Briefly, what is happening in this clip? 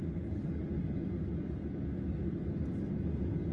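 Jet airliner's engines heard from inside the cabin.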